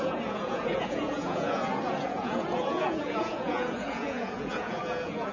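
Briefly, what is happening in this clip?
Crowd chatter: many people talking over one another without a break, inside a crowded hall.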